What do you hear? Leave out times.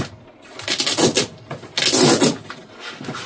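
Rustling and scraping as a soft nylon rifle bag and rifle are handled, in four short bursts.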